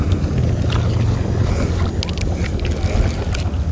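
Wind buffeting the microphone, a steady low rumble, with a few faint clicks over it.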